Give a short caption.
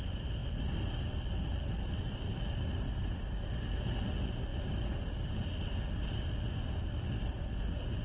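Motorcycle on the move.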